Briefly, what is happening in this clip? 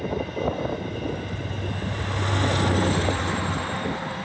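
Freight train of covered hopper wagons rolling past: steady clatter of steel wheels on the rails.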